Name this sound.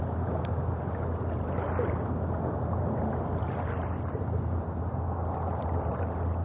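lake waves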